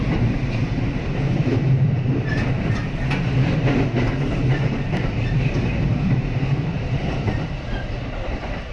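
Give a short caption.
Electric commuter train running along the line, heard from inside the passenger car.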